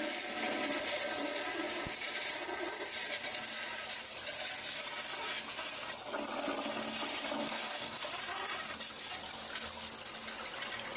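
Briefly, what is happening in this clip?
Older Kohler Highcliff toilet flushing.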